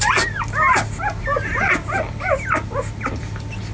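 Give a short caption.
Five-day-old Labrador retriever puppies squeaking and whimpering while nursing.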